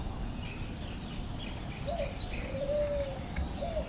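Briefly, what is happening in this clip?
Outdoor birdsong.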